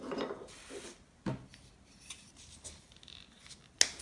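Soft rubbing and rustling of neoprene knife sheaths being worked off wood-handled carving knives, with a light knock about one and a half seconds in and a sharper click near the end.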